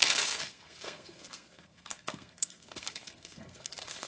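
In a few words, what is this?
card pack wrapper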